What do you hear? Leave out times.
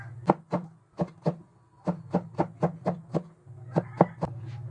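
Chef's knife chopping chayote into thin strips on a thick wooden chopping board.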